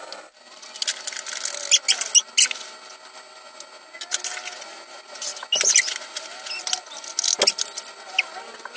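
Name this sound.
plastic bag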